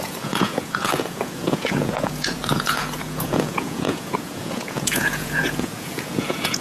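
Close-miked eating of a soft, fudgy chocolate lava cake: sticky, wet chewing and mouth sounds, with irregular sharp clicks.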